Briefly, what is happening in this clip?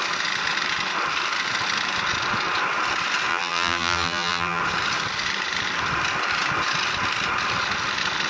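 A steady mechanical running noise at an even level, with a few faint, short scrapes of a steel chisel cutting into wood.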